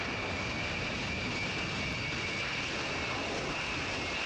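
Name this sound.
jet engine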